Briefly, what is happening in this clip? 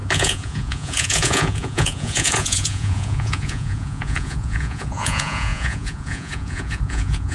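Gloved hands working at a truck's shift levers: quick clicks, small metallic rattles and cloth handling as a bandana is wrapped around a shift stick and chrome parts are handled.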